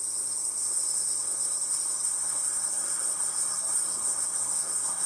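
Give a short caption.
Steady, high-pitched insect chorus throughout.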